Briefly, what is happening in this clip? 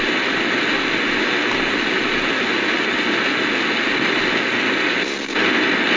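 Static hiss from the RRS RS-661BT portable radio's speaker on the shortwave band, with no station coming through.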